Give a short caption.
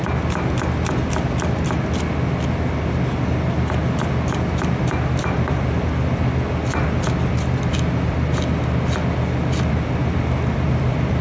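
Chef's knife slicing green chillies into rings on a cutting board: quick, irregular knife taps in short runs with pauses between them. A steady low hum runs underneath.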